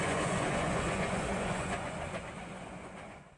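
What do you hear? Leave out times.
Passenger train hauled by a diesel locomotive passing by: steady rumble and rattle of the wheels on the rails.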